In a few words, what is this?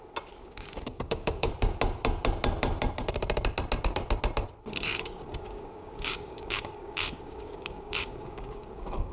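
ratchet wrench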